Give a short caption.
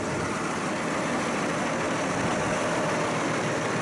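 Case Maxxum MX170 tractor's Cummins diesel engine idling steadily.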